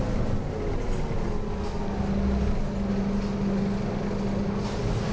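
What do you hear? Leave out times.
Rear-mounted five-cylinder diesel engine of a Scania K230UB single-deck bus, heard from inside the passenger saloon while the bus drives.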